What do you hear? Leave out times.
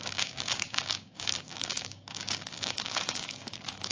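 Plastic wrappers of Britannia Cake Gobbles snack cakes crinkling and tearing as they are opened and pulled off by hand, in dense irregular crackles.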